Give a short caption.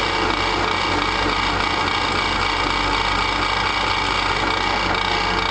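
Drill press running.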